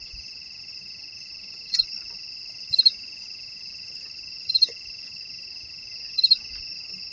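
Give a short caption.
Night insects trilling steadily in two high unbroken tones.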